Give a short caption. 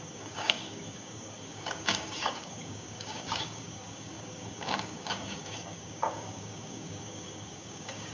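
Scattered light clicks and taps of hands handling onions and onion peel on a stone kitchen countertop.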